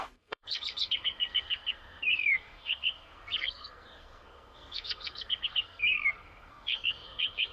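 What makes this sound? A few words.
elephant, robin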